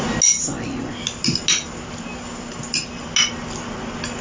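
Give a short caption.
A metal spoon clinking and scraping against white ceramic bowls as salad is spooned in and mixed: a few scattered sharp clinks.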